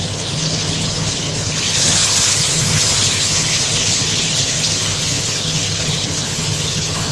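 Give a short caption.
Butter melting and sizzling in hot oil in a frying pan.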